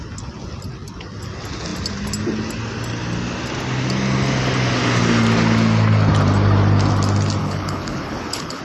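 A motor vehicle passing by: its engine and tyre noise rise over a few seconds, peak about five and a half seconds in, then fade away.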